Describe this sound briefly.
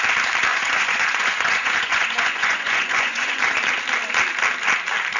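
Audience applauding.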